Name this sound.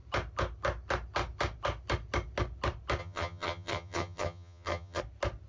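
hammer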